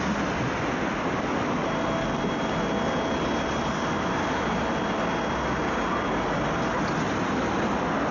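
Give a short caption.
Steady running noise heard from inside a tram: a rumble and hum from the car itself, with road traffic going by outside the window.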